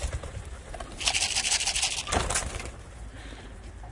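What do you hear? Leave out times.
Domestic pigeons at a wire loft trap.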